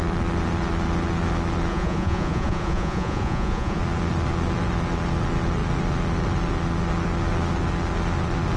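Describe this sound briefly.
Quicksilver Sport 2S ultralight aircraft's engine and propeller running at steady power, the pitch unchanging throughout.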